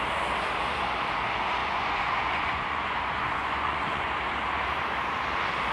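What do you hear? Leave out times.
Steady motorway traffic noise: tyres and engines of lorries and cars passing at speed.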